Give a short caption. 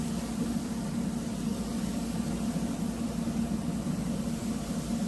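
Wood-pellet grill's fan motor running with a steady low hum.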